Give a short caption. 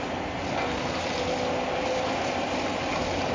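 Cat 336 Next Generation excavator working under load, its diesel engine and hydraulics running with a steady whine, as its demolition attachment bites into and pulls at a concrete and brick wall, with scraping, crunching and a few sharp cracks and knocks.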